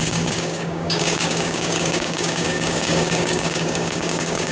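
CO2 (MIG) welding arc on steel plate, crackling and spitting steadily with frequent sharp pops as a vertical bead is run.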